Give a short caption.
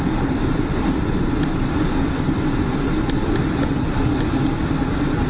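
Steady rushing airflow noise in the cabin of a single-engine light airplane gliding in to land with its engine out.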